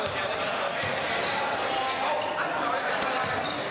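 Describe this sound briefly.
A handball bouncing on a hardwood gym floor as players dribble and pass, mixed with players' voices calling out, all echoing in a large gymnasium.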